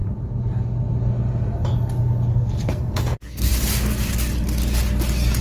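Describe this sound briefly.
Steady background noise: a low hum with a few faint clicks.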